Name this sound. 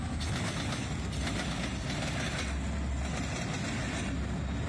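freight train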